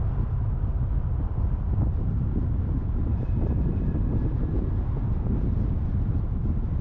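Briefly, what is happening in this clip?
Steady low rumble of wind buffeting the microphone together with road noise while travelling along a street.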